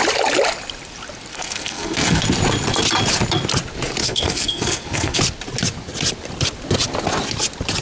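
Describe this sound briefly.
Water splashing and trickling around an inflatable boat while a hooked fish is hauled aboard and handled on the boat floor.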